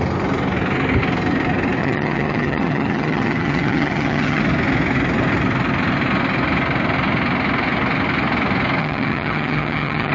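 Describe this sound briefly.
Scania K230UB city bus with a Scania DC9 diesel running at a standstill.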